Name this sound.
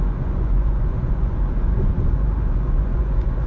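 car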